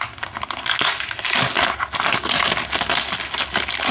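Packaging on a hockey card pack being torn open and crinkled by hand: a dense run of irregular crackles and rips, loudest about a second in.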